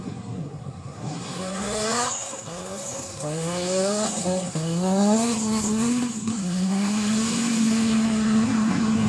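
A 4x4 autocross car's engine revving hard on dirt. Its note climbs and drops in pitch several times, then holds a steady high note near the end, growing louder as the car comes closer.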